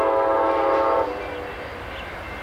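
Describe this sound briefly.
Amtrak California Zephyr's lead GE P42 diesel locomotive sounding its multi-chime air horn.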